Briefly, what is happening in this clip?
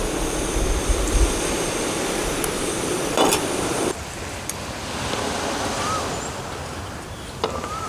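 A pizza sizzling in oil in a cast-iron skillet on a camp stove, with a steady hiss and a low wind rumble on the microphone.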